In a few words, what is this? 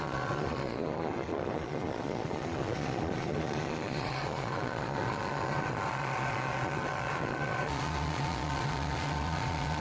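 feed blower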